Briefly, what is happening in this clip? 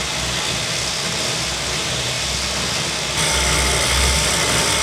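A motor-driven, 3D-printed circular knitting machine running and knitting, with a steady mechanical whir.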